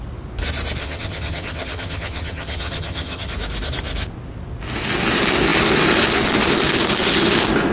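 Fast, even back-and-forth rubbing strokes, about eight a second, as a steel shaft is scuffed by hand to key it for gluing. After a short pause comes a continuous scraping as two-part epoxy is mixed on paper with a stick, going a little softer near the end.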